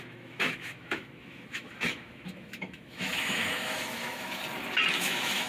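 Short crunches and knocks of packed snow against a metal piece held in the hand. About two and a half seconds in, a steady rush of running water starts, with one sharper splash or knock a couple of seconds later.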